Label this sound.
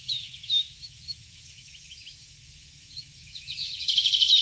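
bird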